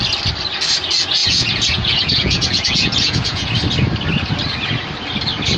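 Many caged budgerigars chirping and chattering together in a dense stream of rapid, high chirps.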